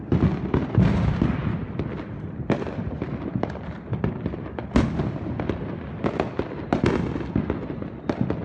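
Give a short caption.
Many fireworks and firecrackers going off at once: a dense, unbroken barrage of bangs, pops and crackles.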